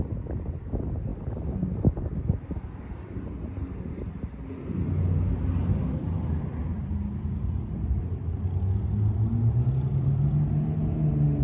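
A motor vehicle's engine running, coming in about four and a half seconds in; its pitch climbs around nine and a half seconds in and then holds steady. Before that, wind noise on the microphone with a few light knocks.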